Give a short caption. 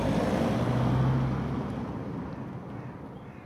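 A vehicle passing unseen.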